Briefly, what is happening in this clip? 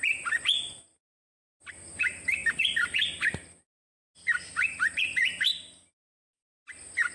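Olive-winged bulbul singing.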